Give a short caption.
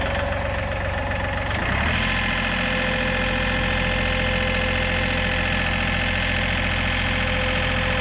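Husqvarna 372XP two-stroke chainsaw cutting through a log at full throttle, its note wavering under load.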